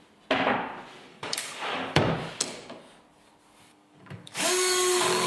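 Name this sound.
cordless drill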